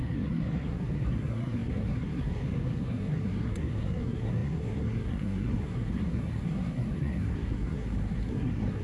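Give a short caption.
Steady low roar of a jet airliner's engines and rushing air, heard from inside the passenger cabin during the descent to land.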